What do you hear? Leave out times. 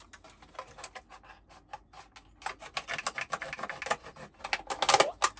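Thin plastic water bottle crinkling and crackling in rapid irregular clicks as it is cut open by hand with a blade, the plastic tough to cut.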